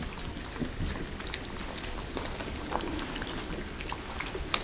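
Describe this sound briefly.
Several Siberian Husky puppies lapping and chewing food from one shared bowl: a busy, steady patter of small wet clicks and smacks.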